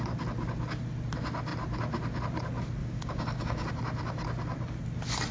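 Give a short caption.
A coin scraping the silver coating off a scratch-off lottery ticket in quick back-and-forth strokes, coming in short runs.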